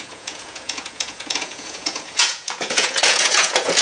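Rapid clicking and rattling of the printer's plastic parts and sheet-metal chassis as a stuck assembly is worked loose by hand, getting much louder about two and a half seconds in.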